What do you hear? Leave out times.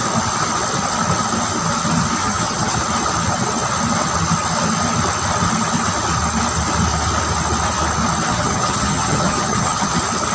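Insects trilling in a steady, high-pitched chorus that does not let up.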